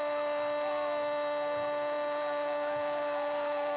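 A radio football commentator's long, held goal cry: a single loud, high-pitched, shouted 'gooool' sustained at one steady pitch without a breath.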